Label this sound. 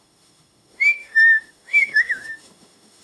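whistling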